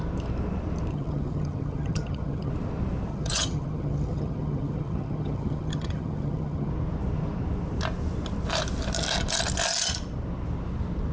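Glass and metal clinks from a glass mixing glass and cocktail strainer as a creamy cocktail is strained into a coupe: one clink about three seconds in, then a quick run of clinks near the end, over a low steady hum.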